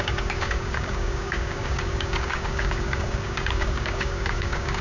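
Typing on a computer keyboard: an irregular run of quick key clicks, over a steady low hum.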